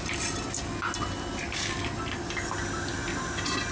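Black mustard seeds sizzling in hot mustard oil in a pan: a faint steady sizzle with scattered small pops and crackles.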